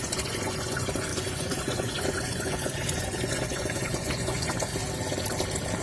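Water pouring and splashing steadily into a pond, an even rushing with small scattered drips.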